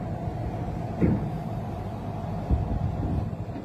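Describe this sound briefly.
Hook-lift truck's diesel engine running steadily.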